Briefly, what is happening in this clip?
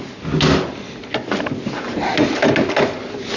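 Building doors being pushed open and swinging shut, with clunks and knocks.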